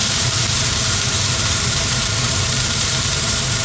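A block of beef searing in a hot frying pan over a gas burner, sizzling steadily as it is browned on all sides for roast beef.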